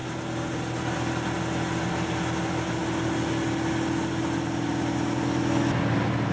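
Engine of a heavy wheeled transporter running steadily as it rolls slowly past. A steady hum that grows slowly louder and shifts in pitch about five and a half seconds in.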